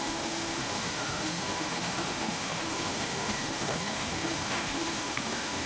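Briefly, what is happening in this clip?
Poly wrapping machine running on a mailing line.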